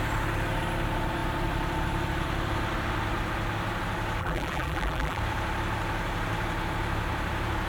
vancouver, beatty street, fire brigade
three fire waggons block the street, motors running
soundmap international
social ambiences/ listen to the people - in & outdoor nearfield recordings